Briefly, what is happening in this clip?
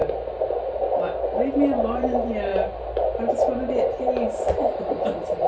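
A handheld fetal Doppler's speaker plays an unborn baby's heartbeat as a fast, steady pulsing. The probe sits directly over the fetal heart rather than the umbilical cord.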